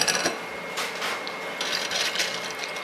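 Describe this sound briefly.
Soaked split moong dal sliding wetly from a bowl into a stainless steel mesh strainer set over a glass bowl.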